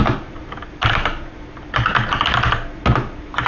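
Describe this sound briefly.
Typing on a computer keyboard.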